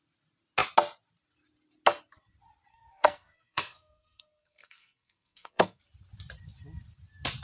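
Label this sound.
chopping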